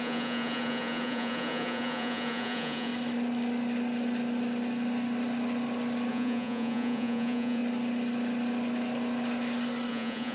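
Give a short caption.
Wood lathe running with a steady hum while a hand-held turning chisel cuts a spinning wooden spindle, giving a steady hiss of cutting that eases off briefly a few times as the tool is moved.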